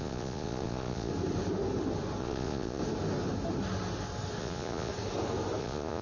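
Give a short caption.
Hot-water pressure washer spraying the wheels and chassis of a truck, a steady hiss of the jet with the machine running underneath in a steady hum.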